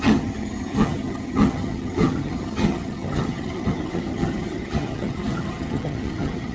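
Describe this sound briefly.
Maunsell S15 two-cylinder 4-6-0 steam locomotive starting a train away.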